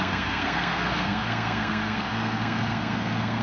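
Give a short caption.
Fire engines' diesel engines running at a fire scene.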